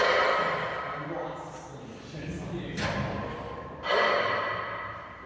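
A man breathing hard in loud, gasping breaths after a maximal bench press, three long swells, with a single short thud near the end.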